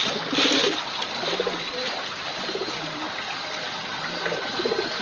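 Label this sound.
bird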